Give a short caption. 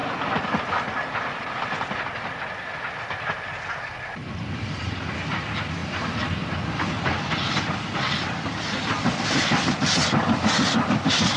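LMS Black Five 4-6-0 steam locomotive hauling a passenger train.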